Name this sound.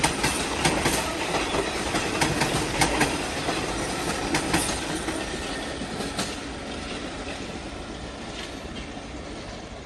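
subway train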